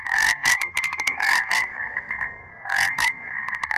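Frogs croaking in a continuous chorus, with louder runs of rapid croaks about every second and a half.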